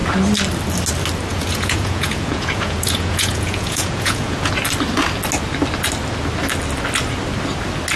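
A man eating chicken biryani with his hand, close to the microphone: wet chewing smacks and clicks of the mouth come irregularly, a few a second. A faint steady low hum runs underneath.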